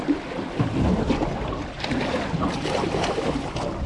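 Wind buffeting the microphone and water moving around a small boat at sea, with a few scattered short knocks and splashes.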